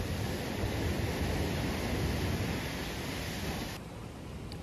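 Ocean waves surging and splashing against a seawall, a steady rush of surf and spray that drops to a quieter wash about four seconds in.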